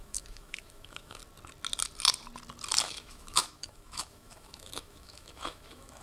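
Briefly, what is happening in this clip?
Close-miked eating: a mouthful of deep-fried puri with pea ghugni being bitten and chewed, with crisp crunching and wet mouth sounds.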